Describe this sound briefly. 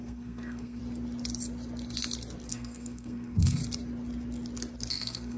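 Shell of a hard-boiled egg being cracked and peeled off by hand, scattered small crackles and tearing as the shell and its membrane come away.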